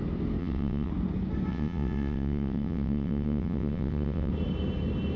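Heavy wind buffeting and road noise on a helmet-mounted action camera while riding a motorcycle in traffic. A steady high tone comes in near the end.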